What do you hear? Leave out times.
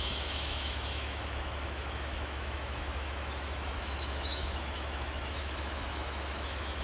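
Small birds singing and chirping in the background.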